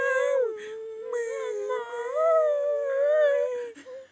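People's voices howling in long, slowly wavering notes, imitating a dog or wolf, at times two voices at once; the howl breaks briefly about a second in and stops about four seconds in.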